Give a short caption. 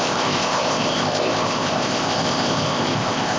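HO scale model trains running along the layout's track: a steady rolling rattle of the small wheels.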